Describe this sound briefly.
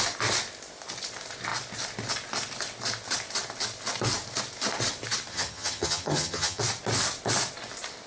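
Metal filling knife scraping and tapping on a mixing board, working powder filler and water into a paste.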